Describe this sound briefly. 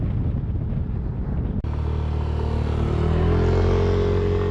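Yamaha Zuma 125 scooter's single-cylinder engine, first heard with wind buffeting from a camera riding on the scooter.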